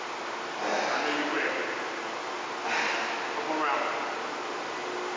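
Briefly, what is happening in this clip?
A steady hiss with three short bursts of indistinct voice.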